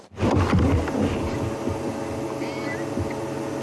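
A steady low hum holding several constant pitches. It sets in suddenly about a third of a second in, with a few short, louder sounds at its start.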